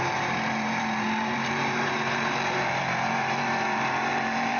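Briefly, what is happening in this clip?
Lifted Ford Super Duty pickup's engine held at high revs, a steady loud note with small dips, as its big tires churn through deep mud.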